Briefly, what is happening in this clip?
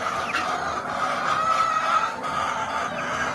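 A flock of caged laying hens clucking continuously, many birds calling over one another.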